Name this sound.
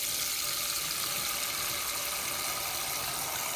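water tap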